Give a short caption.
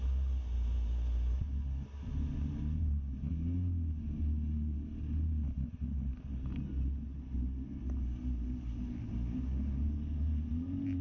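Jet ski running at speed, its engine droning steadily under heavy wind buffeting on the microphone and rushing water.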